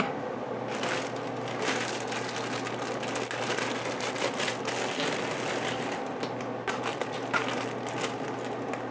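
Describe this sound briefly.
A bag of frozen cranberries being opened and poured into a measuring cup: many small hard berries clattering, a few separate knocks first.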